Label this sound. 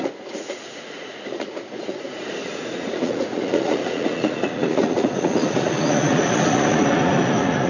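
passenger train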